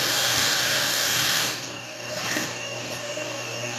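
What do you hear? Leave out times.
Singer 20U industrial zigzag sewing machine stitching free-motion embroidery, its motor humming steadily.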